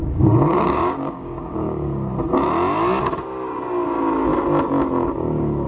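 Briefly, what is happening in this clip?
2018 Mustang GT's 5.0 V8 revved a few times through a Corsa Sport cat-back exhaust. The pitch climbs and falls with each blip of the throttle.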